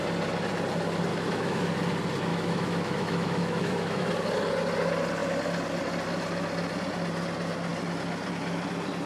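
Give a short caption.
Argo amphibious ATV's engine running while it drives on its tracks.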